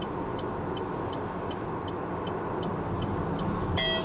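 Steady road and engine noise heard inside a car cruising on a multi-lane highway, with a faint, regular ticking about three times a second.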